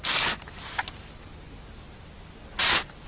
Rake Shoveling
A plastic rake being used as a shovel for coarse sand.
garden, tool, shovel, scoop, rake